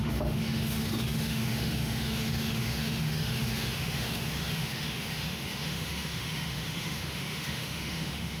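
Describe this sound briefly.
Freshly roasted coffee beans pouring out of a Probat drum roaster into its cooling tray, a steady rushing rattle over the steady hum of the roaster's motors and fan.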